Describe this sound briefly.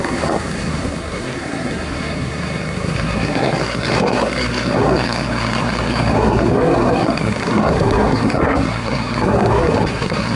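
Strong wind gusting across the microphone: a heavy low rumble broken by irregular crackling thumps.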